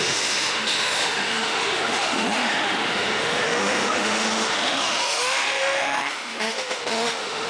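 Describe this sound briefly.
Dirt bike engines revving and accelerating, the engine note climbing in pitch and dropping back several times as the bikes pull through their gears and pass.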